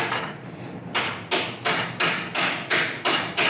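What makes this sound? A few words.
hammer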